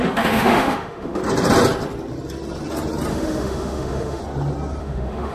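Wheel loader with a front snow-plough blade clearing the road and passing close by, its diesel engine running steadily, with two louder rushes of noise about a half and one and a half seconds in.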